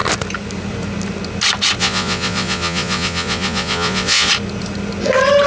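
Handling noise close to the microphone: two short knocks with a run of rapid, evenly spaced clicks between them, over a low steady hum. A brief high-pitched sound rises near the end.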